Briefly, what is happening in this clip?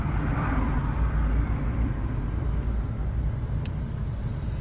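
Steady low rumble with intermittent rustling and scraping of dashboard trim and wiring being handled.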